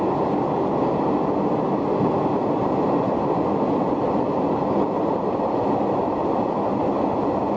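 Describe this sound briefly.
Shin-Keisei 500-series electric train with nose-suspended traction motors running steadily, heard from the cab.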